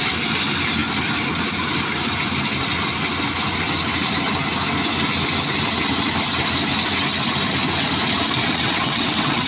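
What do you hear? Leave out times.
Yanmar AW70GV crawler combine harvester running steadily under load as it cuts and threshes rice: a continuous mechanical din of engine, cutter, threshing drum and tracks, with a faint high whine.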